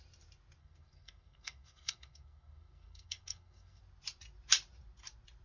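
Several light metallic clicks of a Ruger Mark IV Lite pistol being handled as it is put back together, with one sharper click about four and a half seconds in.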